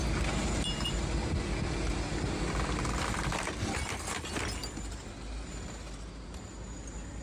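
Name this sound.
debris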